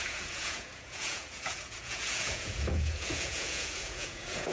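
Groceries being handled and set down: quiet scattered handling noises, a dull thump about three seconds in and a sharp knock near the end.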